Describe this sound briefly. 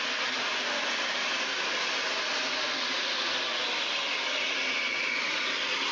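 Steady, loud hiss of escaping steam from a J94 Austerity 0-6-0 saddle-tank steam locomotive as it passes slowly alongside.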